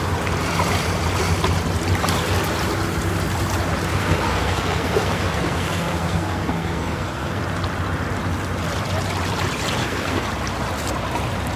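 Calm sea gently lapping and trickling over shoreline rocks, with small splashes. Under it runs a low, steady engine hum.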